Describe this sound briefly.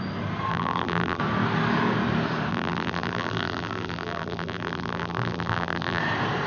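Road traffic going past.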